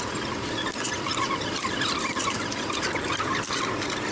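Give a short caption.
Small desk items and clear plastic storage boxes being handled and sorted: a quiet, irregular run of light clicks, ticks and rustles.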